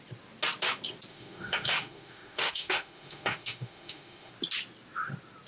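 A string of about fifteen short, sharp clicks and taps at an irregular pace, some in quick pairs.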